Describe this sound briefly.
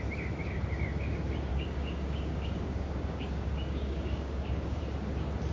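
A small bird chirping.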